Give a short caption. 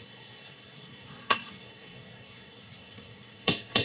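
A spatula stirring and turning cooked pulao rice in a metal pot, with scattered knocks against the pot.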